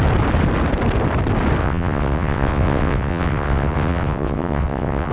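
Steady wind rushing over the microphone of a camera on the roof of a moving car, with road noise beneath.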